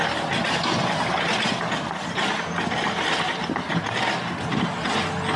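Clay paving bricks clacking against each other as they are picked from a stack and set down in quick succession, an irregular run of sharp knocks several times a second.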